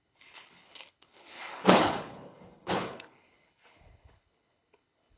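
A raw 19-pound turkey set down onto a metal wire roasting rack on a granite countertop: a short rising rustle leads into a heavy thunk with the rack rattling. A second thunk follows about a second later, and there are a few light knocks as the bird is settled on the rack.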